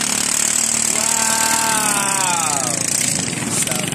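Engine of a small racing boat running at high revs; from about a second in, a higher engine note holds and then falls in pitch over roughly two seconds.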